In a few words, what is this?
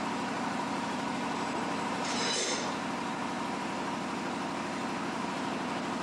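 hum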